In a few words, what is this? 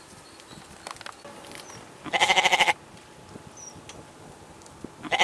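goat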